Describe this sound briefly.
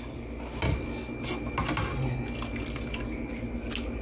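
Scattered light clicks and clinks of a ladle against the pot and serving bowl as broth is scooped out, about seven in all.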